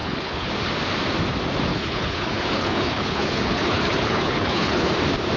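Gale-force wind buffeting the microphone over the rush of a heavy, breaking storm sea, a steady loud roar of noise that swells slightly.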